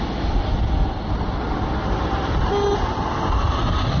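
Road traffic noise with a low rumble, and a short horn toot nearly three seconds in.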